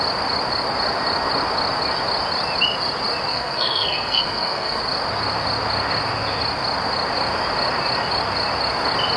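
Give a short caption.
A steady, high, pulsing insect-like trill, like crickets.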